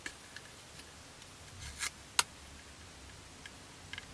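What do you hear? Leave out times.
Plastic model-kit parts being handled and pressed together by hand, with scattered light clicks and short rustles as masking tape is pressed on.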